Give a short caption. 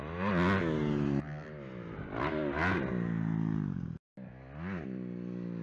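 Motocross dirt bikes revving hard as they ride past on a dirt track, engine pitch climbing and dropping with throttle and gear changes, several passes growing loud and fading away.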